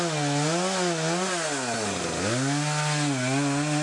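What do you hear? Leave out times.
Two-stroke chainsaw bucking the trunk of a fallen tree into firewood.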